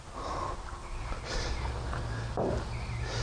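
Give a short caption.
Billiard shots.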